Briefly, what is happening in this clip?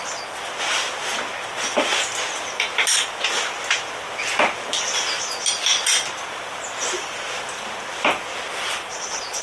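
Hand tools clinking against a motorcycle engine's metal crankcase cover, about eight sharp, irregular metal clinks over faint background hiss, as the engine is readied to be turned over by hand.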